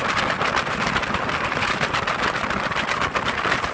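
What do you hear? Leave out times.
Motorboat underway.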